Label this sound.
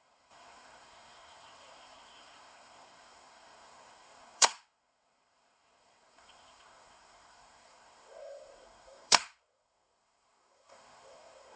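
air rifle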